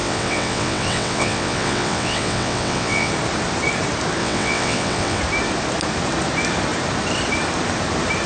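Steady outdoor background hiss with short, high chirps repeating about every half second, some of them rising in pitch. A single sharp click about five and a half seconds in.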